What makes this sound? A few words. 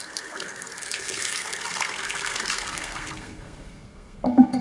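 sink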